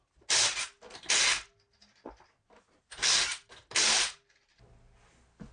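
Cordless impact wrench loosening the rear wheel's lug nuts: four short bursts of hammering, with the motor whirring faintly between them.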